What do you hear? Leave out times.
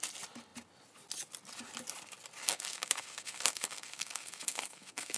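Masking tape being pulled and wrapped around a crumpled newspaper ball, with the paper crinkling under the hands as it is pressed tight: irregular crackling and rustling with many small sharp snaps.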